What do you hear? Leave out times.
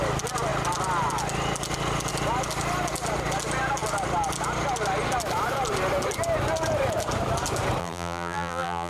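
Racing horse's hooves beating fast and steadily on a paved road as it trots pulling a two-wheeled rekla cart.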